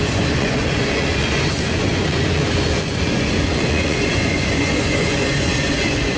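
Double-stack intermodal container train's well cars rolling past: the steady, even noise of steel wheels on the rails.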